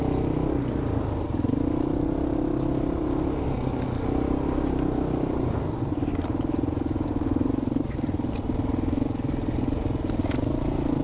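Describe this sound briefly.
Single-cylinder 400 cc dual-sport motorcycle engine running steadily on a dirt trail.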